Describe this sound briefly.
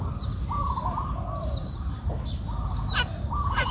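Several birds calling and chirping.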